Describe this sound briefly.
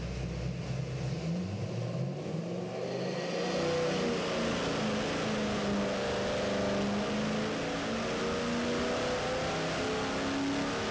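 Chevy 383 small-block stroker V8 with a hydraulic roller cam and a Holley 750 carburettor, running on an engine dyno. It idles steadily.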